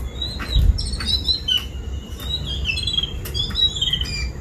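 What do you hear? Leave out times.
A flock of babblers calling.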